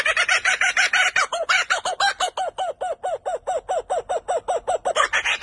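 Laughing kookaburra calling its laugh: a rapid run of short chuckling notes, about five a second, turning louder and harsher near the end.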